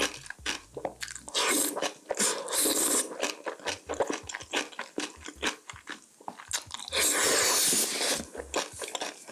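Close-miked slurping and chewing of black bean noodles (jjajangmyeon), with many small mouth clicks and two long, loud slurps, one about one and a half seconds in and one about seven and a half seconds in. The sound cuts out briefly near the end.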